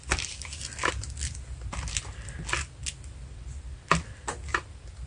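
A scatter of faint, soft taps and paper rustles: an ink pad being dabbed onto coffee-dyed paper.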